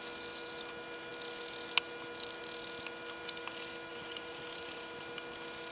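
Precision screwdriver backing small screws out of a handheld vector network analyzer's case: short bursts of faint scraping from the turning screws, about one a second, with an occasional click.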